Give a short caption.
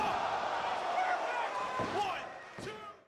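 Heavy slams in a wrestling ring.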